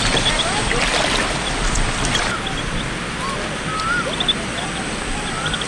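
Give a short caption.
Pond-side ambience: many short, high bird chirps over a steady thin high insect whine.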